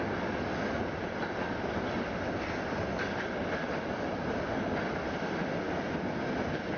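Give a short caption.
Passenger train running at speed through a tunnel, heard from an open coach window.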